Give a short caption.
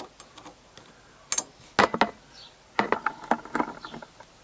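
Scattered small metallic clicks and clinks of a nut being threaded onto a crash-bar bracket bolt and turned with a socket tool.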